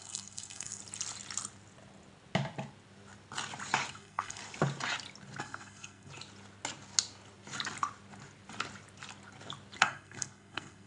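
Water pouring from a plastic jug into a saucepan of vegetables for about two seconds and then stopping. A plastic utensil then stirs the pot, with irregular clicks and knocks against the pan and small sloshes of water.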